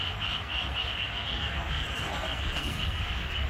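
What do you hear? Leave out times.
Frogs calling in a steady, evenly pulsing chorus over a low steady hum.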